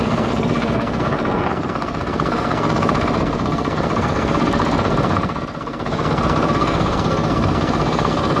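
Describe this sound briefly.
Engine of a small wooden passenger boat running steadily, heard from on board.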